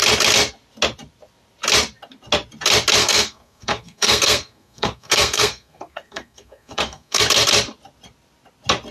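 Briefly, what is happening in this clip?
Electric typewriter being typed on.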